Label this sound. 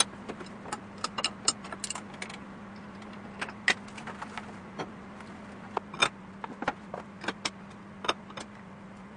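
table saw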